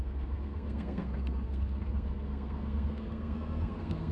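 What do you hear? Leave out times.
Plow truck running steadily, a continuous low engine and road rumble.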